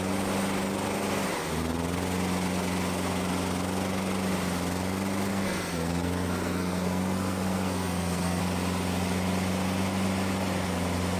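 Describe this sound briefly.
Avtoros Shaman 8x8 amphibious vehicle's engine pulling through shallow sea water.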